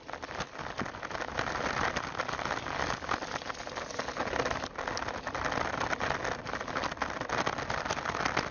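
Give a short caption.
Bicycle riding over a rough dirt and gravel track, picked up by a camera on the handlebars.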